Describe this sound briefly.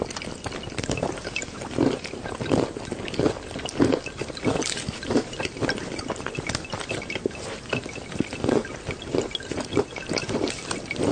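Water sounds.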